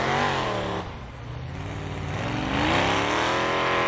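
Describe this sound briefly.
Four-door mud truck's engine revving hard again and again as it digs through the mud pit.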